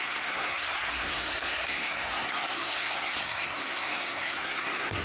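Marinated chicken wings frying in oil in a hot frying pan: a steady, dense sizzle with fine crackles, and one knock near the end.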